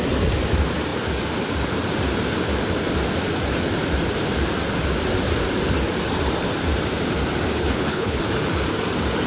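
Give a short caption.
Shallow rocky creek rushing steadily over stones and small riffles: a continuous, even wash of flowing water.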